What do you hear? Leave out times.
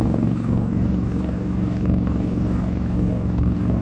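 Triumph Scrambler 1200 XC's 1200 cc parallel-twin engine under way.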